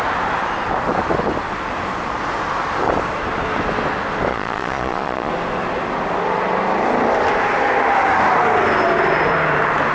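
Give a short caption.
Double-stack container train cars rolling over a railway bridge: a steady rumble of steel wheels on rail.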